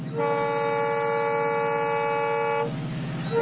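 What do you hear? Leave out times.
Indian Railways WDP-4D diesel locomotive approaching with a steady low engine drone, getting louder, and sounding its air horn.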